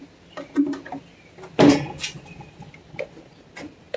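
Clicks and knocks of a cordless impact driver and its battery pack being handled, with one louder clunk nearly two seconds in.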